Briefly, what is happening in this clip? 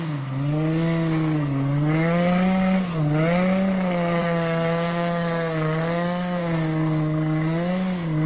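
Nissan 350Z's 3.5-litre V6 engine revving hard, its pitch swinging up and down again and again as the throttle is worked through tyre-sliding donuts, with the rear tyres squealing.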